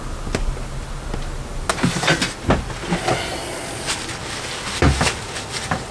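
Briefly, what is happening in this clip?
Scattered knocks, clicks and rustling of things being handled.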